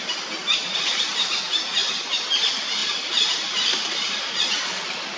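Monkeys giving a rapid series of short, high-pitched squeals, several a second, that stop shortly before the end.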